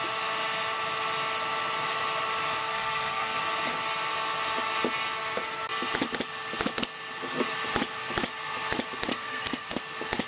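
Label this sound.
nail gun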